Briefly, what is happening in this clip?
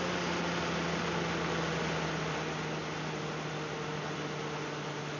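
Chevrolet Silverado 2500 pickup engine cranked on a portable jump starter's power.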